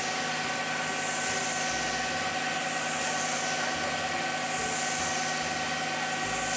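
Concrete mixer truck's diesel engine running steadily while the drum discharges concrete down the chute, with a steady whine over the engine.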